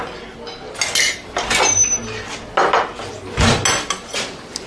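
Dishes and cutlery clattering: a run of separate clinks and knocks, one with a short high ring about two seconds in and a heavier thump about three and a half seconds in.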